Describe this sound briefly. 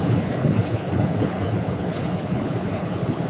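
Steady low rumble of a car ferry underway, heard on its deck: engine drone and hull vibration.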